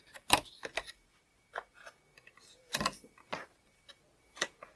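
Clear plastic packaging being pulled open and handled over a cardboard presentation box: about seven short, sharp plastic clicks and knocks at irregular intervals.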